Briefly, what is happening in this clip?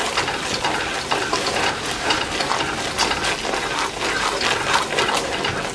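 Brown sugar and water caramel syrup bubbling and sizzling in an aluminium kadai, stirred with a wooden spatula: a steady crackling hiss with the spatula scraping the pan. The syrup is boiling down to the one-thread stage over low heat.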